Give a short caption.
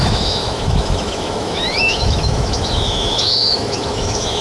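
Small birds singing in the open countryside: a busy mix of quick chirps, whistled glides and a few short trills, over low gusts of wind on the microphone.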